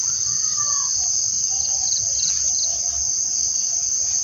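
Insects shrilling in a steady, high, continuous chorus, with a faint bird call about a second in.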